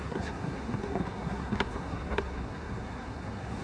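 A few light, scattered clicks and taps as the ball of a Carolina Metal Master mirror ball mount is threaded on by hand, over a low steady hum.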